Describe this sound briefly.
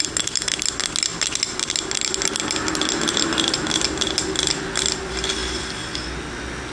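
Rapid fingernail tapping on a glass sea turtle coaster, held close to the microphone.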